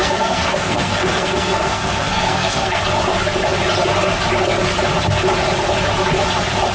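Steady background hiss with a low hum, and a few faint soft knocks, the most marked about five seconds in.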